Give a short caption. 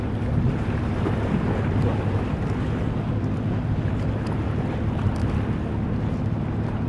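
A boat engine droning steadily, with a constant low hum under a wash of wind and water noise.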